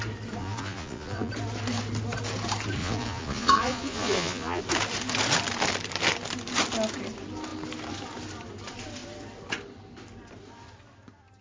Ruppichteroth, inside supermarket - Ruppichteroth, inside super market 2
(recording continues)
recorded july 1st, 2008.
project: "hasenbrot - a private sound diary"